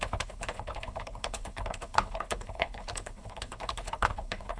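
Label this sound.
computer keyboard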